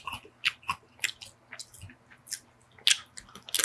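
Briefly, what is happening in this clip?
Close-miked crunching and chewing of a crisp waffle ice cream cone and chocolate-coated ice cream.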